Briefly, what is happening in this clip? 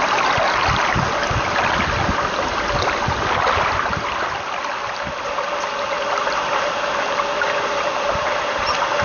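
Small waves lapping and gurgling against a sandy reservoir shoreline.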